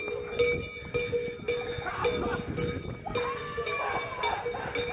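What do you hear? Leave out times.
Many cowbells worn by costumed devils (čerti) clanging without a break as they walk, a dense jangling ring.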